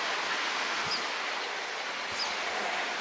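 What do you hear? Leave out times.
Steady rushing of sea surf washing against a rocky shore.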